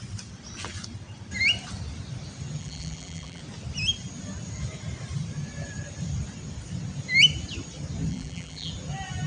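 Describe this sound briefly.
Javan myna calling.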